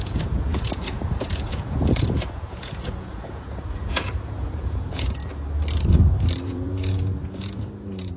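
Ratchet wrench clicking in short runs as bolts on a metal chimney-pipe brace are tightened, over a low rumble. Near the end a short hum slides down in pitch.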